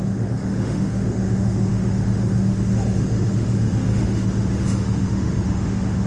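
A steady low hum with no change in pitch or level.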